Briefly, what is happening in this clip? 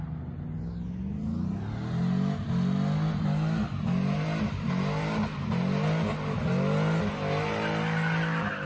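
Pickup truck engines revving hard through several full-throttle pulls, their pitch climbing and falling again and again, with tyres squealing at times.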